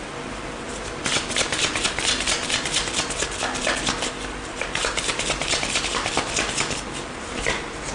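A deck of oracle cards shuffled by hand, softly: a quick run of light card clicks and flutters starting about half a second in and stopping just before the end.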